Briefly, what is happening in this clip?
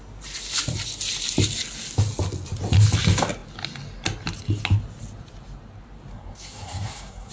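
Handling noise from a quilted leather flap bag and its box and wrapping being turned and opened by hand: scattered rustles, light clicks and a few soft thumps.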